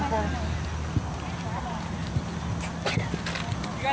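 Outdoor field ambience with faint distant voices, a small thud about a second in, and a sharp thud about three seconds in from a soccer ball being kicked long into the air.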